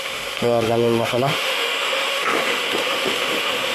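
Curry of potato, taro and dried meat sizzling steadily in a metal pot on a wood-fired clay stove, with a single knock about halfway through.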